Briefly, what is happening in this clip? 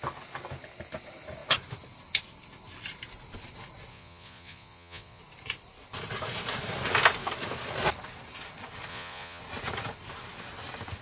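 Backpack being packed and strapped up: nylon fabric and straps rustling in several longer swishes.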